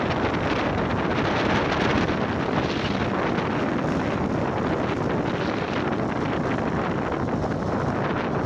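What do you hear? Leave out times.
Loud, steady wind rush on the microphone of a camera riding along a road on a moving vehicle, with the vehicle's running noise underneath.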